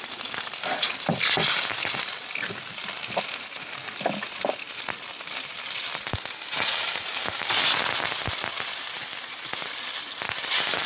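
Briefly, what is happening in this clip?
Wood campfire crackling and popping under a wok of fish broth simmering, with a few louder swells of hiss.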